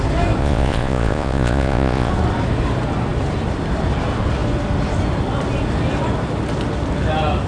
Harbor Way, Santa Barbara, CA, USA - Sounds of Santa Barbara Harbor
The sound was recorded as I was walking by the restaurants and pedestrian in Santa Barbara Harbor. It includes the sound of fire truck or an ambulance car from far away, clicking sound of utensils in the restaurants, occasional talks from people inside and outside the restaurants in different languages like English, Spanish, Chinese and other. (Boris)